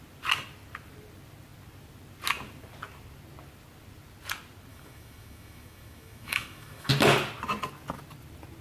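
Handling noise from hot-gluing a fabric-covered sticky board with a mini glue gun: a few short clicks and taps about two seconds apart, then a louder cluster of rustles and knocks near the end as the piece is moved and pressed into place.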